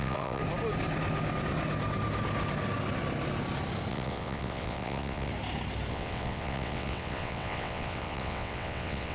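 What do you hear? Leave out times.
Station ambience as a passenger train moves through.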